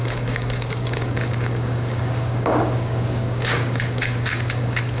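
Hand-twisted salt and pepper mills grinding: faint crackling clicks from one mill in the first second or so, a single sharper click near the middle, then a second run of grinding clicks from the other mill about four seconds in.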